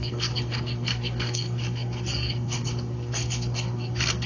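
Steel blade of a Swiss Army knife scraping dried glue residue out of the bore of a tungsten fidget spinner: short, irregular scratching strokes, several a second, over a steady low hum.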